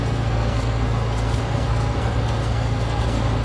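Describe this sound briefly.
Oliver 1550 tractor engine running steadily as it drives, heard close up from the seat.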